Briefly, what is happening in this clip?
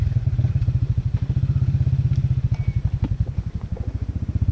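Single-cylinder dirt bike engine running at low revs with a rapid, even chug as it crawls over steep mud and loose ground.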